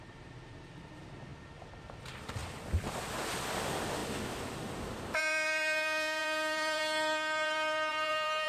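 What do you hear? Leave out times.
HafenCity Riverbus amphibious bus entering the river from the ramp.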